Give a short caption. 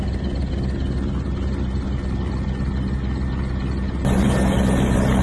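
Military helicopter's engines and rotor running steadily in flight, heard from inside the cabin at the open side door: a constant low hum under a wide rushing noise.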